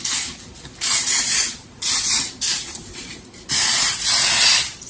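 Aerosol hair oil sheen spray can hissing in about five short bursts. The last burst, near the end, is the longest at about a second.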